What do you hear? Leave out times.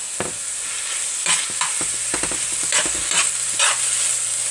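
Instant noodles sizzling in a nonstick frying pan with a little water, while a utensil stirs them and taps and scrapes against the pan in irregular sharp clicks.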